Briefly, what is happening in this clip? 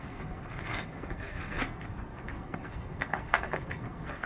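Cardboard MRE entree carton being torn open and its foil retort pouch slid out. Irregular rustling, crinkling and scraping of cardboard and foil packaging.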